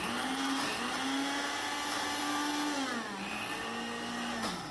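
Electric countertop blender running, grinding garlic, chili and oil into a paste. The motor starts suddenly, slows briefly about three seconds in, picks up again, then winds down and stops near the end.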